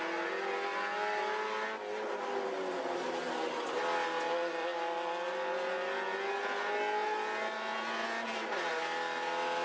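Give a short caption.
A Spec Miata's four-cylinder engine heard from inside the cabin under hard acceleration.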